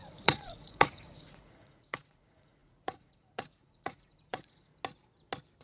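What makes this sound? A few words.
knife chopping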